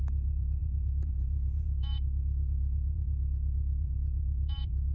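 Steady low rumble inside a car's cabin as it sits or creeps in traffic. Two short beeps sound about two and a half seconds apart, and a couple of faint clicks come early on.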